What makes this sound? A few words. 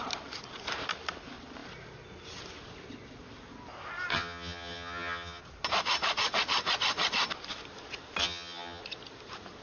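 hand saw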